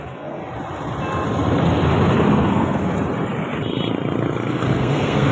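Road traffic going past, most likely motorcycles and other vehicles: the engine and tyre noise swells, eases slightly about halfway, then swells again to its loudest near the end.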